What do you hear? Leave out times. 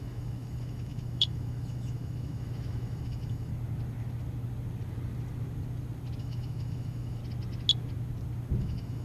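Geiger counter, an S.E. International Monitor 4 in a plastic rain cover, giving sparse, irregular clicks: seven single counts spread unevenly, a low count rate.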